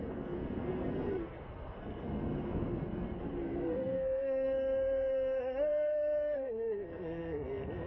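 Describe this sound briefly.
Wind rushing over the microphone of a paraglider in flight.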